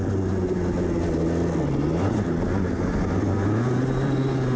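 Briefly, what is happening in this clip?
Yamaha Blaster's single-cylinder two-stroke engine under way on a dirt trail, its pitch climbing and dropping over and over as the throttle opens and closes.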